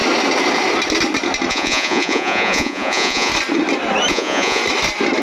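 Fast, dense drumming from a troupe of drummers on frame drums and barrel drums, a continuous rattle of rapid strokes.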